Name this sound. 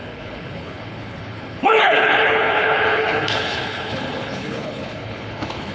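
shout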